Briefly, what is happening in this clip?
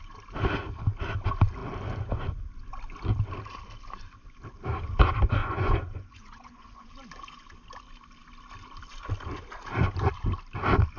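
River water sloshing and splashing as people wade and crawl through it.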